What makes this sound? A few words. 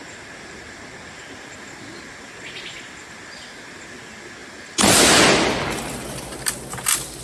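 rifle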